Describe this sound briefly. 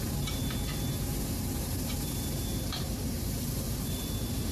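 Butter melting and sizzling in a nonstick frying pan over a steady low rumble, while a metal spoon stirs it and clinks against the pan several times.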